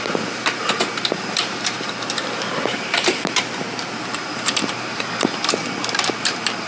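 Computer keyboard keys pressed one at a time at an irregular pace: scattered separate clicks, with one sharper click about three seconds in.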